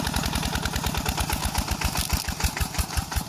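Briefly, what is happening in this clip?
Bulldozer's diesel engine running with a rapid, even chugging beat. Its sound and loudness shift several times between a steadier drone and harder pulsing.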